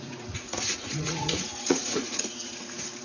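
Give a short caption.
Close-up eating sounds: chewing and wet mouth clicks on a handful of chicken curry and rice eaten from a plastic-gloved hand.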